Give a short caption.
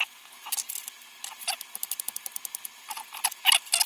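Small hand cutters nibbling and whittling away at the edge of a laminated plastic credit-card-style security token.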